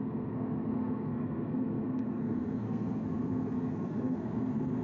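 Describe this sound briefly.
Steady low drone of machinery aboard a container ship.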